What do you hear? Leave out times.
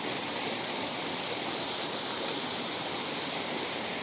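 Small waterfall spilling over a stone wall onto rocks: a steady rush of falling, splashing water.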